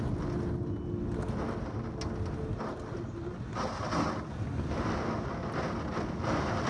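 Thunderstorm downpour and wind rushing steadily, swelling louder in three gusts in the second half.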